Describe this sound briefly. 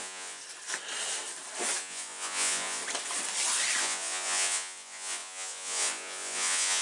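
A crib sheet being pulled and fitted over a mattress: uneven rustling and swishing of fabric, with a few light knocks and taps.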